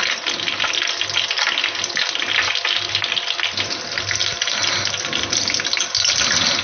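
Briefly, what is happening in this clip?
Hot oil crackling and bubbling steadily around chicken samosas and spring rolls deep-frying in a pan, moved about with metal tongs. The pieces are browned and fully cooked, ready to come out of the oil.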